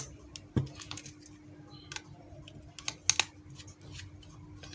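Scattered small clicks and taps of a plastic feature-phone housing being handled and a precision screwdriver being set into its screws, the loudest pair a little past three seconds in. A faint steady hum runs underneath.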